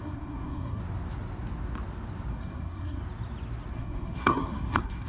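Tennis balls being hit hard with racquets and bouncing on a hard court. Faint distant pops come first, then sharp hits near the end, the last and loudest with a short ring.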